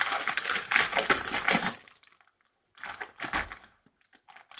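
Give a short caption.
A pit bull tearing and crinkling gift wrapping paper with its teeth and paws.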